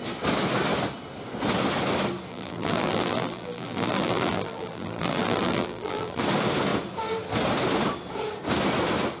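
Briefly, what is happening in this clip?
Freight train rolling past.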